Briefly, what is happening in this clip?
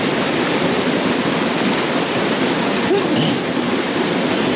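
Small waterfall rushing steadily over rocks into a stream.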